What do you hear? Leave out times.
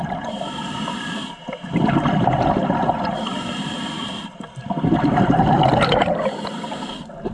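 Scuba diver breathing through a regulator underwater.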